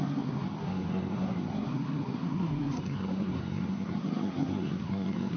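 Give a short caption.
Motorcycle engine idling steadily close by.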